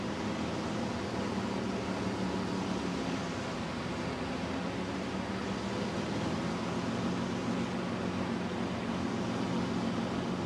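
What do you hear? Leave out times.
Light aircraft in flight: a steady engine drone under loud wind rush. The engine note shifts slightly in pitch a few times.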